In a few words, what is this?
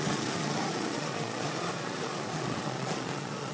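scooter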